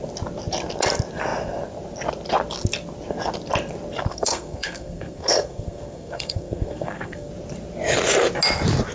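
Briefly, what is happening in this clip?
A child eating jjajangmyeon (black bean noodles).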